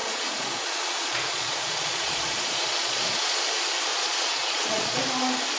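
Potatoes and chopped tomatoes frying in oil in a large aluminium pot, a steady sizzle.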